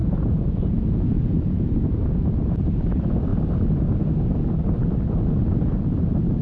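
Steady wind rushing over the camera microphone in paraglider flight: a constant, unbroken low rumble.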